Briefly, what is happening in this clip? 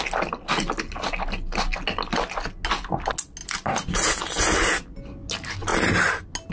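Close-miked jajangmyeon noodles being slurped up from chopsticks and chewed, with many quick wet mouth clicks throughout.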